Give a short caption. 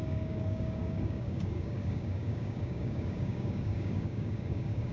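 Steady cabin noise inside a Boeing 767-400 on approach with flaps extended: a loud, low rumble of the engines and air rushing past the airframe.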